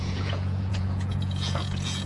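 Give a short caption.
Honda 130 outboard motor idling with a steady low hum, with light scrapes and ticks of tackle on the boat.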